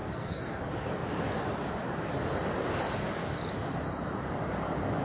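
Steady background noise with no clear source, plus a few faint, short high chirps about half a second in and around three seconds in.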